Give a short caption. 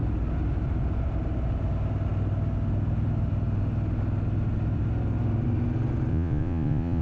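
Moto Guzzi V7 III Racer's air-cooled transverse V-twin running under way, its pitch rising and falling several times as the revs change.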